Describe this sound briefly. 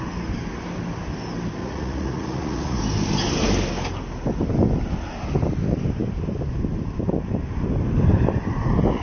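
Wind rumbling on a handheld phone's microphone outdoors, with a steady low rumble, short low knocks and three louder hissing swells.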